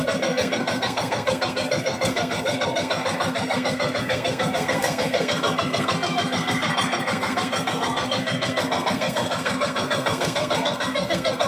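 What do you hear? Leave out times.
Outrigger fishing boat's engine running steadily at an even pace.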